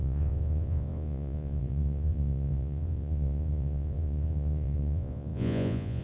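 School bus engine running with a steady low drone as the bus drifts on ice. Near the end there is a short, loud hiss.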